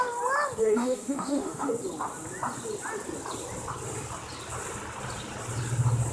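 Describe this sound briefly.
People's voices.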